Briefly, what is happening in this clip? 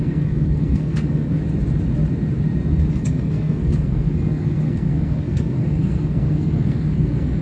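Steady low hum and rumble of an airliner's jet engines heard from inside the cabin as the plane taxis, holding an even level with no spool-up.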